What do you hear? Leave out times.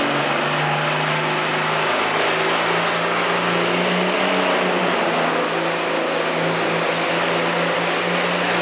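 Turbocharged diesel pro stock pulling tractor at full throttle, pulling the sled down the track.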